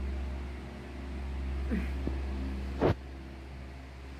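Steady low machine hum, with a short falling sound about two seconds in and a brief sharp knock about three seconds in, the loudest moment.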